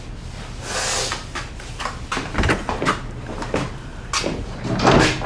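Household clatter of someone tidying up: scattered knocks, clicks and scrapes of objects and furniture being handled, with a short scrape about half a second in and the loudest knock near the end.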